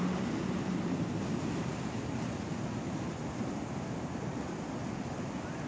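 Muddy floodwater rushing across a road, a loud, steady wash of water. An engine note rises briefly at the start, then fades under the water.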